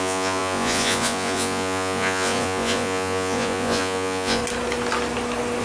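Scad fish frying in hot oil in a wok: irregular sharp crackles and pops over a steady hiss. A steady low hum runs underneath.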